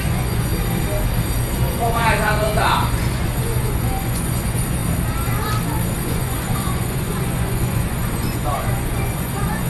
in the Station entrance, Zoom H4n+ Soundman OKM II